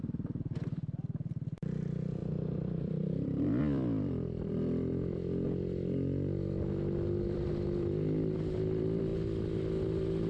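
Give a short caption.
Single-cylinder 125 cc mini bike engine running steadily under way.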